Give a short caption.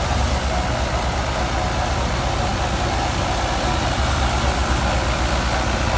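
Fiat 640 tractor's four-cylinder diesel engine running steadily under load, driving a wheat thresher through its PTO shaft, together with the thresher running. A low engine rumble sits under a steady rushing noise from the machine, unchanged throughout.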